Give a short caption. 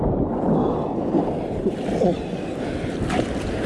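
Water rushing and sloshing around a sit-on-top kayak as it is paddled out through breaking surf.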